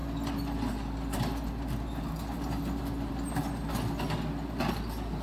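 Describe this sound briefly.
Caterpillar excavator's diesel engine running steadily, with scattered knocks and clanks as the bucket works at broken fence concrete.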